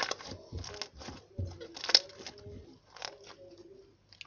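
Hands squeezing and stretching slime, giving a series of short irregular squishing pops, the loudest about two seconds in, thinning out near the end.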